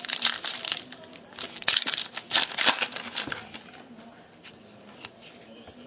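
Foil wrapper of a Topps baseball card pack crinkling and tearing as it is opened by hand, a dense run of crackles for about three seconds, then a few lighter rustles.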